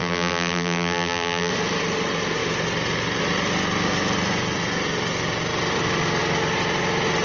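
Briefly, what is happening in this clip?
Stump grinder's engine running steadily under load, its cutter wheel grinding into a large sequoia stump.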